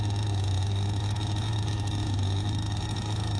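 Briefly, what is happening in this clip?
RC hydroplane's Zenoah two-stroke gas engine, heard close from the onboard camera, running at a steady idle.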